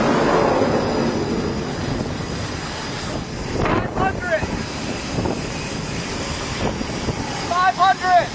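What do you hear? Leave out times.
Jet aircraft landing on a carrier deck.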